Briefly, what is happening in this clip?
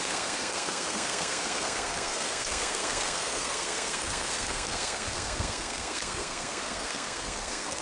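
Floodwater rushing down a rocky mountain path like a stream, a steady loud hiss of running water. A few brief low rumbles cut in.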